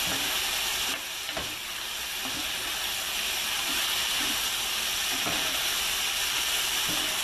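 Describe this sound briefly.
Diced vegetable filling sizzling in a frying pan as flaked milkfish is added and stirred in with a spatula: a steady sizzle with scraping and a few sharp knocks of the spatula against the pan.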